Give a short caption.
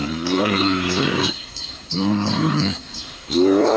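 A string of different animal calls, one after another with short gaps between them.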